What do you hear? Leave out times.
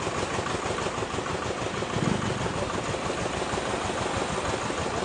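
Steady low mechanical rumble with a fast, even pulse, like an engine running, with faint voices over it.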